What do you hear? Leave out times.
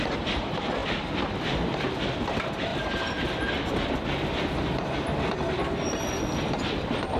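Narrow-gauge passenger cars rolling past close by, their steel wheels clicking over the track in a quick, steady rhythm.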